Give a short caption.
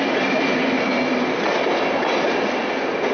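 Corail passenger coaches rolling past, their wheels clattering irregularly over rail joints and points, the rumble slowly fading as the train draws away.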